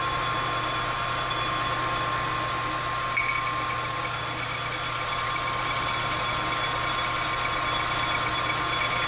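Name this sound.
lathe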